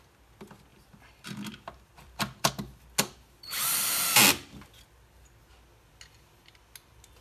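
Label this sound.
drill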